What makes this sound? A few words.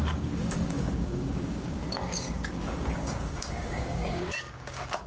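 dishes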